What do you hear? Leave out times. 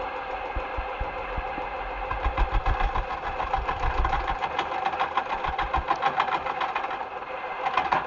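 Wood lathe running with a steady motor whine while a carbide turning tool cuts a spinning wooden spindle. The cutting is a rough, rapid scraping chatter that swells and eases as the tool is worked along.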